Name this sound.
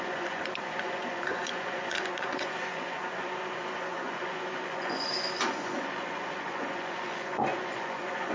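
dishes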